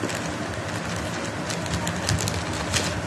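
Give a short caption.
Plastic courier mailer bag crinkling as a hand works at a torn hole in it: a string of irregular sharp crackles.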